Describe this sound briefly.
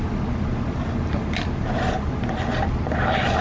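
A metal tin of .22 lead air gun pellets handled and turned over in the hands.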